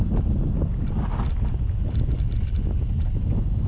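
Wind rushing over the microphone of a camera on a mountain bike riding down a dirt trail, a steady loud rumble, with scattered small rattles and clicks from the bike jolting over the bumpy ground.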